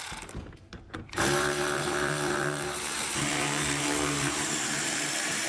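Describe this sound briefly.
Cordless power driver spinning out the 8 mm bolts that hold the wheel-well liner. It runs in a short burst.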